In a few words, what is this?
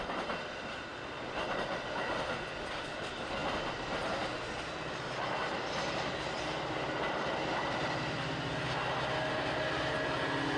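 train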